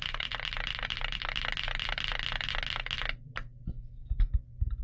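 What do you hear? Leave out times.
Fast typing on a Gamakay TK75 Pro mechanical keyboard with KTT Hyacinth linear switches and PBT Cherry-profile keycaps.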